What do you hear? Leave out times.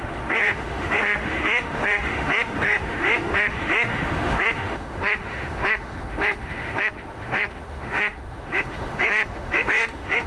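Ducks calling.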